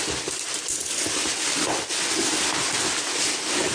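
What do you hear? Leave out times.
Scissors cutting through plastic bubble-wrap packaging, with irregular crinkling and rustling of the plastic.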